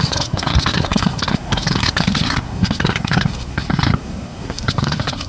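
Chalk writing on a blackboard: a faint, irregular run of short taps and scratching strokes, broken by brief pauses between characters.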